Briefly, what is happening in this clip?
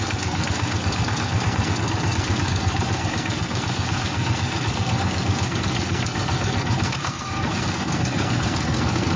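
Single-cylinder diesel engine of a race-modified walking tractor running loud through its open flared exhaust, mostly steady.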